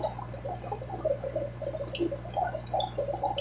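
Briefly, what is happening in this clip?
Aquarium water bubbling and gurgling continuously, with small droplet ticks, over a low steady hum.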